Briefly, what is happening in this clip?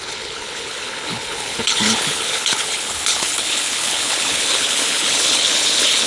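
Beef frying hard in fat in a kazan sizzles as julienned carrots are tipped in to start the zirvak.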